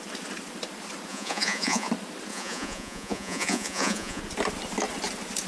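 Plastic interior trim pieces being handled and unclipped: scattered sharp clicks and knocks, about seven in all, the loudest about one and a half seconds in and near the end.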